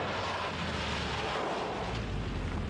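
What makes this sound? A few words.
vehicle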